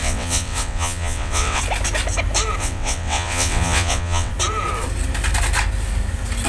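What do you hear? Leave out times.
Sandpaper scratching against a small plastic lure body carved from a toothbrush handle, in short dry strokes.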